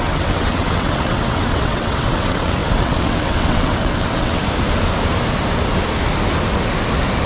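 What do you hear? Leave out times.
A waterfall pouring down a rock face into a rocky mountain creek: a steady, even rush of falling and tumbling water.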